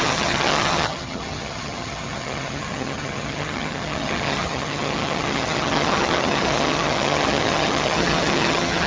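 Ocean surf washing and breaking, with wind rumbling on the microphone. The noise drops abruptly about a second in, then builds gradually back up toward the end.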